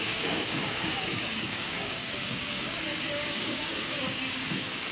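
DeVilbiss Tekna paint spray gun hissing steadily as it sprays single-stage white paint.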